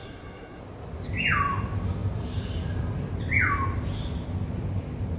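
Oriole calling three times, about two seconds apart: each call a short harsh nasal note that slides down in pitch.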